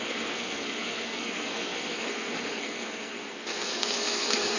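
Red wine sizzling in a hot pot of browned ground beef and onions as it deglazes the bottom: a steady hiss. About three and a half seconds in it cuts abruptly to a slightly louder, steady sizzle with a faint hum under it.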